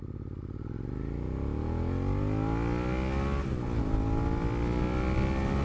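Suzuki SV650's 645 cc V-twin accelerating hard from a standstill, the engine note rising through first gear, dropping at an upshift about three and a half seconds in, then rising again, with a second shift near the end. The rider puts it at about 20% throttle.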